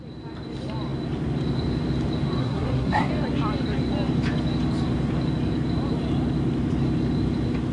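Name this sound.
ambience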